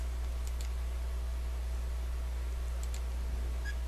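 A few faint computer mouse clicks, in quick pairs, over a steady low hum.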